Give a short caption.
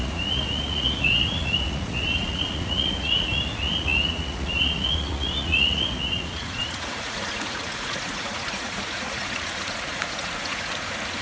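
A chorus of spring peepers: many short, rising peeps overlapping in quick succession.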